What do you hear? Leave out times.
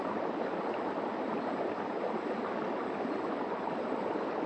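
A shallow stream flowing over bare rock and spilling down a small step, a steady, even rush of water.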